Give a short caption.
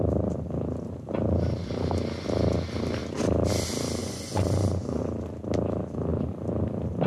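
Kitten purring, a steady low rhythmic pulse.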